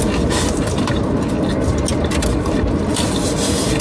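Steady low rumble of a car idling, heard inside the closed cabin, with chewing and a few soft clicks from handling the sandwiches.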